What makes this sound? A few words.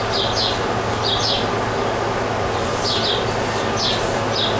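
bird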